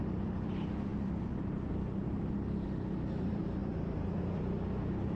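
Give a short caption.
Onboard sound of a go-kart engine running at racing speed, its pitch rising and falling as the kart accelerates out of corners and lifts into them.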